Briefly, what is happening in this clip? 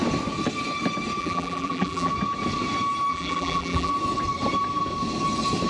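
Narrow-gauge steam train heard from inside a passenger carriage: the steady rumble and clatter of the wheels on the track.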